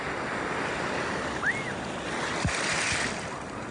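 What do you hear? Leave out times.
Ocean surf breaking and churning around a phone held at water level.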